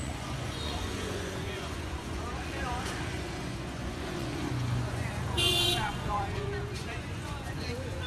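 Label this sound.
traffic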